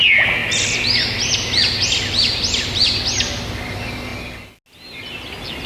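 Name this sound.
bird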